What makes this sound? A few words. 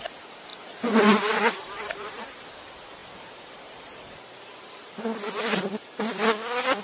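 buzzing tone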